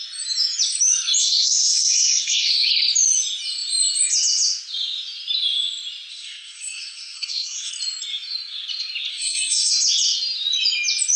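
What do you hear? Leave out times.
Many small birds chirping and trilling over one another in a dense, continuous chorus that swells and fades in waves.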